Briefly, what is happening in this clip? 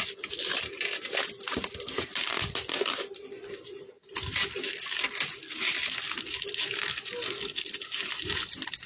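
Thin plastic wrapping being peeled off a plastic tub and handled, crinkling and crackling in irregular bursts.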